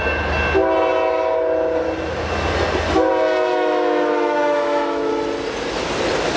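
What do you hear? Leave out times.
Grade-crossing bell ringing steadily.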